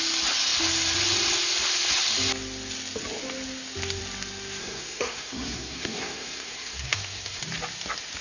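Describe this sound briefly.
Sausage, green onion, garlic and kimchi sizzling as they are stir-fried in a cast-iron skillet and stirred with a wooden spatula, with a few sharp ticks of the spatula against the pan.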